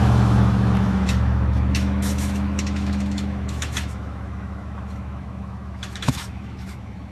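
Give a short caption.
A fire department emergency vehicle's engine runs with a steady low drone as it passes.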